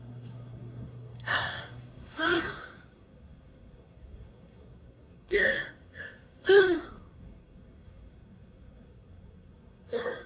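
A woman fake-sobbing in exaggerated, gasping wails. The cries come in short bursts, two or three at a time, in three groups with quiet between them.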